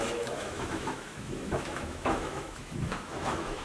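Irregular footsteps and scattered light knocks, with a faint voice in the background.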